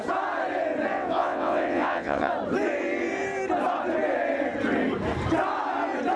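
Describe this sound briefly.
A big group of high school football players shouting and yelling together in celebration, many young men's voices overlapping at once, loud and steady throughout.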